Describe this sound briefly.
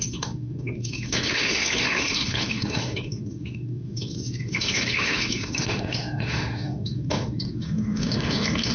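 Coconut milk squeezed by hand from grated coconut, splashing and dripping through a mesh sieve into a bowl.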